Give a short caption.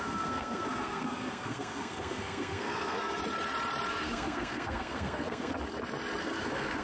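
Aprilia SR GT scooter's engine running while riding up a rough village road, with wind on the microphone.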